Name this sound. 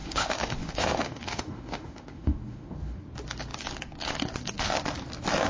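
card pack wrapper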